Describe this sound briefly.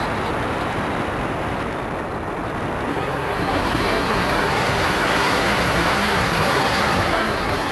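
Multiplex EasyStar's electric pusher motor and propeller whining, its pitch wavering, under loud wind rushing over the plane-mounted camera's microphone. The rush swells and dips several times.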